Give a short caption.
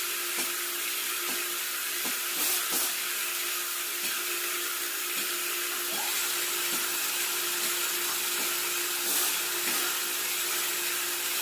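Vertical milling machine reboring a motorcycle cylinder: the spindle runs steadily with a constant hum and a hiss of the boring bar cutting metal, with occasional sharp clicks.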